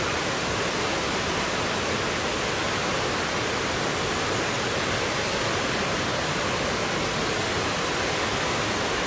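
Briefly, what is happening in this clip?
Water of a rocky stream cascading over boulders and a small waterfall.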